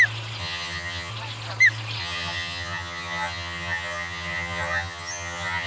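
Two short, loud bird calls about one and a half seconds apart, each a quick arched note, over faint scattered chirping of small birds and a steady low hum.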